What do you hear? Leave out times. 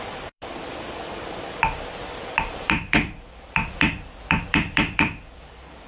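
Small mallet tapping a leather beveling stamp, bevelling along the cut outlines of a tooled leather picture. Sharp taps come in runs.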